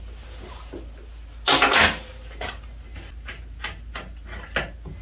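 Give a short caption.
Metal clanks and knocks as an old rice transplanter transmission with its V-belt pulleys is handled and turned on a steel workbench. Scattered light clicks.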